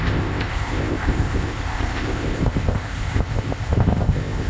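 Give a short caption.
Steady wind rush on a bicycle-mounted camera's microphone, with the low rumble of road-bike tyres on asphalt, while riding.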